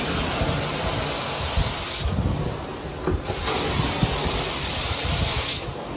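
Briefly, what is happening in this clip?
Carpet extraction wand drawn across carpet in strokes: a steady suction roar.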